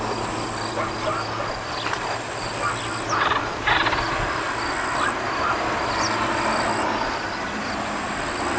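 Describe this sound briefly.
Outdoor pond ambience.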